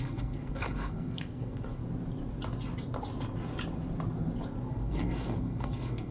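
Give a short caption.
A person chewing and smacking while eating grilled mackerel and rice, with many short, irregular mouth clicks. A steady low hum runs underneath.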